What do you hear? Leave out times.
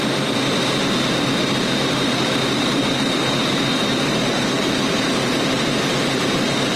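Steady drone of refrigeration rack compressors and their fans running, with a thin high whine over it.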